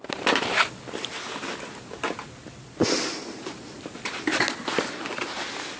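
Handling noise: rubbery raptor-claw gloves pawing and tapping at a paper food tray, a scatter of soft clicks and rustles, with a short hiss about three seconds in.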